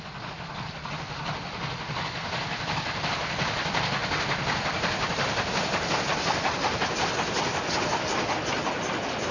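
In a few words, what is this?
steam train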